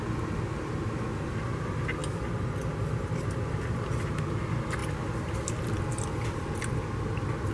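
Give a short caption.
Steady low background rumble with scattered faint crackles and clicks as a serrated knife cuts through a crisp, cheese-topped tuna wrap on aluminium foil.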